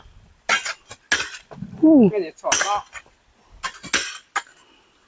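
Steel hoes and a hammer striking stony ground and rock, making irregular sharp metallic clinks from several people working at once. A short voice call falls in pitch about one and a half seconds in.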